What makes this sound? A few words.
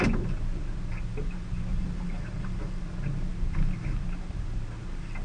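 outboard motor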